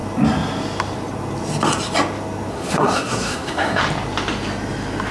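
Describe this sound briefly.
Kitchen knife slicing tomatoes on a wooden chopping board, with short, irregular knocks of the blade against the board and of tomato pieces dropped into a plastic blender jug.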